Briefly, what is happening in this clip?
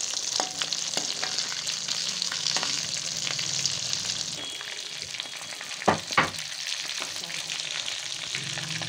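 Potato patties deep-frying in hot oil in a metal kadhai, a steady sizzle, with a metal skimmer scraping and clicking against the pan as they are turned.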